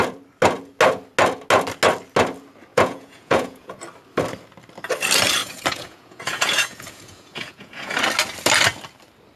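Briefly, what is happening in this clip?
A metal rod scraping and knocking on a rusty metal sheet.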